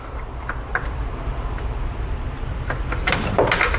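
Light clicks and knocks of hand tools against engine parts as a serpentine belt and its tensioner are worked into place, with a short cluster of knocks a little past three seconds in, over a steady low hum.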